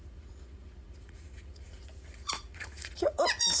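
Rubber dog toy ball squeaking in a few short bursts, with clicks, during the last second and a half after a quiet start.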